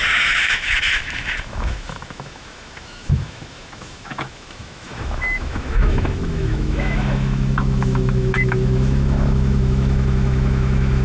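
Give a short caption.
Infiniti G37's 3.7-litre V6 started from inside the cabin.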